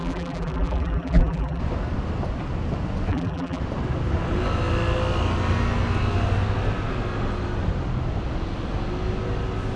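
Road traffic at a busy intersection: a steady wash of car engines and tyres, with a passing vehicle adding a faint whine around four and a half to six and a half seconds in and a short hiss near the end.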